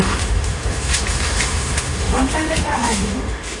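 Water from a garden hose running and splashing on a wet tiled roof floor, a steady wash of noise with a few small knocks.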